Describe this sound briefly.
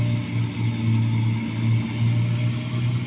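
Rice combine harvester working through the crop: a steady low engine hum with a noisy mechanical rush over it, without letup.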